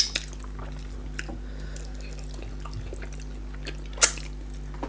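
Wet mouth sounds of eating fufu and pepper soup by hand: sharp smacking clicks as soup is sucked from the fingers, a quick pair near the start and a louder one about four seconds in, with small ticks between, over a low steady hum.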